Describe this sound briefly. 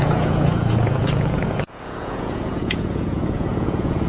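Street traffic heard from a moving bicycle: a passing motorcycle's engine hum over road and wind noise.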